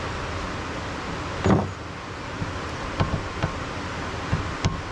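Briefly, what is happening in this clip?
Steel parts of a T-90 transmission mainshaft being worked by hand.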